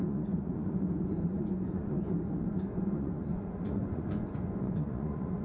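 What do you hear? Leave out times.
Munich S-Bahn class 423 electric multiple unit running at speed through a tunnel, heard from the driver's cab: a steady rumble of wheels on rail with a hum and a higher steady tone from the traction equipment, and a few short clicks.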